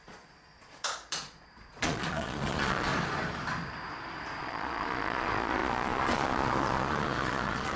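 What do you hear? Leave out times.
A few sharp clicks.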